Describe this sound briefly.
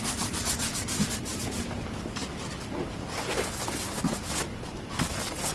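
A bristle brush stroking liquid finish over the wood of a large turned bowl.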